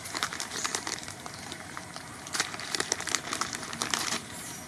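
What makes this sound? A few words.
dry leaves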